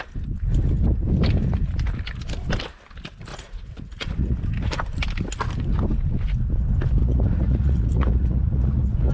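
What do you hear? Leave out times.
Hiking boots stepping on a rocky, stony path in a steady run of sharp clacks and crunches, with wind buffeting the microphone.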